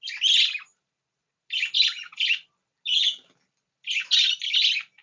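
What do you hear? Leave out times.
Pet budgerigars chattering and warbling in quick, high bursts.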